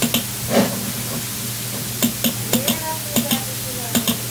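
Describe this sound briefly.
Scattered clicks from a computer mouse and keyboard, about a dozen irregular taps, some close together in pairs.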